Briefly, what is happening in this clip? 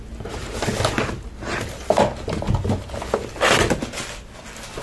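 Rustling and crinkling of folded plastic and cloth carrier bags being handled and taken out of a wooden drawer, with scattered light knocks and clicks of things set against the drawer.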